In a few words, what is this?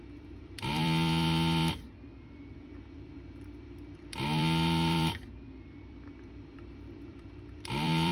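desoldering pump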